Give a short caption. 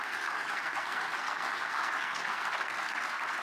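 Audience applauding.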